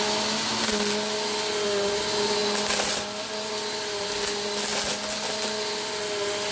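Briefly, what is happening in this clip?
Upright bagless vacuum cleaner running on carpet, a steady motor hum with its brushroll sucking up small plastic beads, which click and rattle sharply as they are pulled into the bin.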